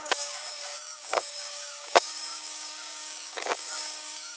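Five sharp metallic knocks or snaps, spread unevenly, as the thin steel rods of a grill grate are worked in a nail jig on a wooden board. Under them runs a steady hum.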